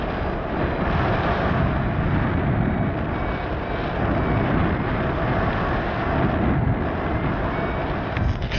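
Airflow of paragliding flight rushing over the microphone as a steady, loud, low rumble, with a few sharp knocks near the end.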